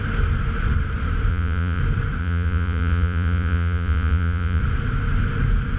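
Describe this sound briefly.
Ford 5.0 L (302) V8 of a 1995 F-150 pickup running steadily at cruise, its exhaust note loud and even with no revving.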